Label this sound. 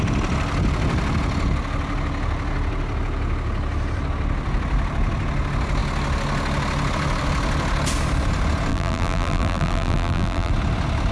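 diesel engine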